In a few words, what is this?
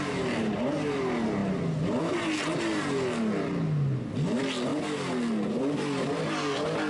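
car engine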